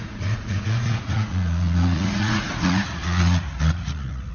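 Small 4x4's engine revving in bursts, its pitch rising and falling as it drives through mud close by, with tyre and mud noise loudest in the middle.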